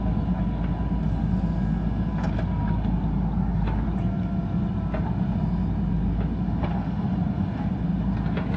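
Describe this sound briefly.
JCB backhoe loader's diesel engine running steadily under load while the backhoe arm digs and drags soil.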